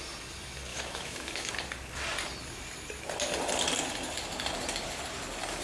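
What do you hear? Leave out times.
Mamod SL3 live-steam toy locomotive running on its track: a faint steady hiss from its small oscillating-cylinder steam engine, with light mechanical clicking and clatter.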